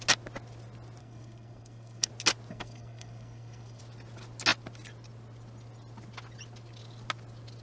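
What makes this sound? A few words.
metal parts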